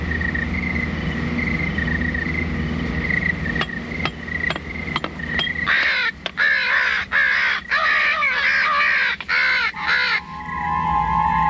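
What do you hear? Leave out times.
Crows cawing.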